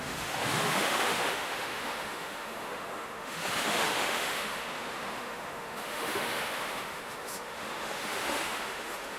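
Dishwasher running its power scrub wash cycle: water spraying and sloshing inside the tub. It comes as a steady rush that swells and fades every two to three seconds.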